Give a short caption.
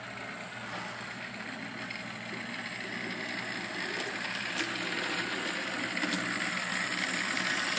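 HO-scale model diesel locomotive running on the layout track, its motor, gears and wheels making a steady rattling whir.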